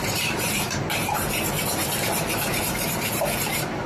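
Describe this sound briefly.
A hand mixing gram flour into lassi in a steel bowl: faint, quick rubbing and splashing strokes of the fingers through the batter and against the bowl.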